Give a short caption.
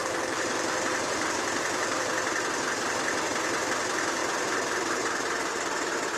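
Multi-cylinder diesel engine with a mechanical injection pump running steadily at constant speed, restarted after its system was cleaned and reconnected.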